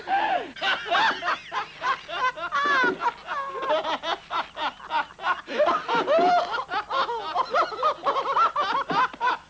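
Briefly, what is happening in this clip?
Two men in a long fit of helpless laughter, one of them drunk, the laughs coming in rapid pulses without a break, on an old 1930s film soundtrack.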